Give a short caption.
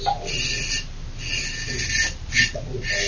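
Razor blade scraping through lathered stubble: a RazoRock Blackhawk v2 fitted with a Feather Professional blade, drawn in a run of short strokes.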